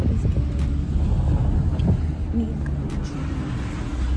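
Low, steady rumble of a car heard from inside its cabin.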